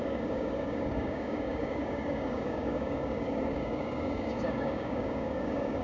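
Propane jet burner running under a large aluminum pot of water being heated to a boil, a steady, even rushing noise.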